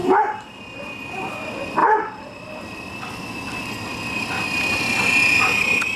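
Golden retriever barking three times at a toy RC helicopter, over the helicopter's steady high-pitched rotor and motor whine, which gets louder about five seconds in.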